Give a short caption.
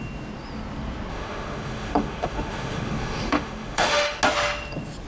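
A few sharp clicks and knocks of metal parts being handled.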